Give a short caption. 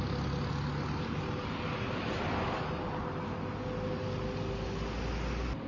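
City street traffic noise: a steady bed of engine and road noise, with vehicles passing in a few slow swells.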